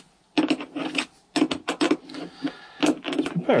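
Metal clicks and clinks from a spanner being worked on a bolt, tightening a battery earth cable, in several short runs.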